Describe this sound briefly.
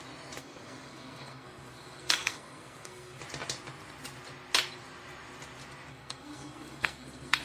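Scattered sharp clicks and knocks from a metal heart-shaped springform cake tin as its latch and ring are handled and opened, over a low steady hum.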